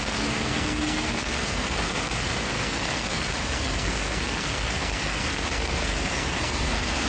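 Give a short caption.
Steady heavy rain falling on a flooded paved driveway and garden plants: a constant hiss of drops and splashes.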